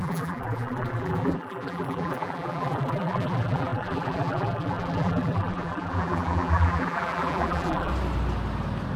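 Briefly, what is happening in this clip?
Steady outdoor rumble of distant traffic and engines.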